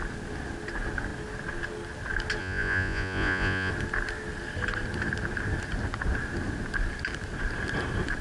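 Footsteps on rocky, gravelly mountain ground: scattered crunches and clicks of boots on stone and scree, with one sharper click about seven seconds in.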